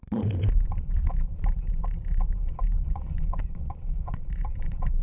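Ford Windstar minivan driving on a dirt road, heard from inside the cabin: a steady low rumble of road and engine, with even ticking about three to four times a second.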